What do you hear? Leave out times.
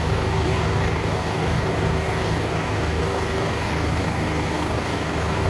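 Randon backhoe loader's diesel engine running steadily at an even speed, heard from inside the operator's cab.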